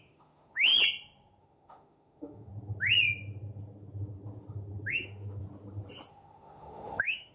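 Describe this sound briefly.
Asian pied starling singing.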